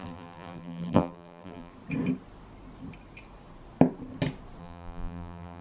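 Glass swing-top jar with a metal wire clasp handled on a wooden cutting board: about four short knocks and clinks, two sharp and two duller.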